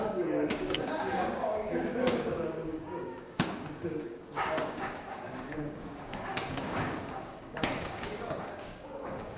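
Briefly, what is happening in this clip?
Hand strikes and blocks in a Wing Chun Biu Jee drill: many sharp slaps of bare hands against fingerless MMA gloves and forearms, in quick irregular bursts with a few louder smacks. Men's voices talk and laugh between the exchanges.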